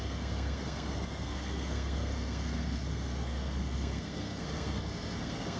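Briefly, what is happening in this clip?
Passenger boat's engine running steadily at cruising speed, a constant low hum under the rush of water from the wake and wind.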